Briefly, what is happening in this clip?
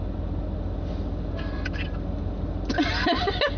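Car engine idling, a steady low hum heard from inside the cabin.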